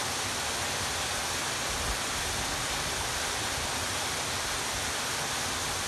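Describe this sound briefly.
Waterfall pouring down a rock face, a steady hiss of falling water, with a few brief low rumbles of wind on the microphone.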